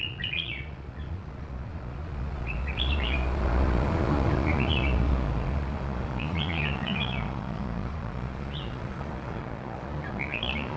Koh Samui, birds in a courtyard
Koh Samui, oiseaux en cage dans une cour intérieure.